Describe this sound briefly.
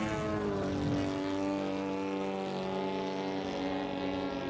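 Giant-scale RC Pitts Model 12 biplane in flight, its 150cc two-stroke gas engine and propeller running.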